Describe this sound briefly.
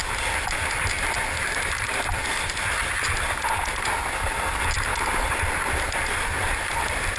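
Fat-tyre mountain bike riding over snow: steady tyre and ride noise with a low rumble, broken by several sharp clicks and knocks from the bike jolting over bumps.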